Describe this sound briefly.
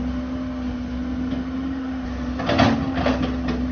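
Komatsu PC130 hydraulic excavator's diesel engine running steadily with a constant hum, with several sharp metallic clanks and knocks from the machine as it works the mud.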